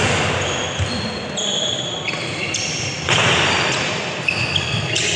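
Badminton rally on an indoor court: several sharp racket strikes on the shuttlecock and short squeaks of sneakers on the court mat, echoing in the hall.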